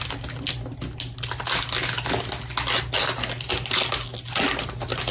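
Foil Pokémon card booster pack being torn open and crinkled as the cards are slid out of the wrapper: a run of crackling and tearing, with one sharper crackle near the end.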